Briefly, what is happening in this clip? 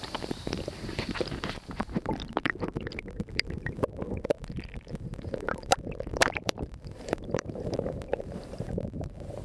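Water splashing and gurgling close to the microphone as a hand moves in shallow river water, mixed with irregular knocks and rubbing from the camera being handled.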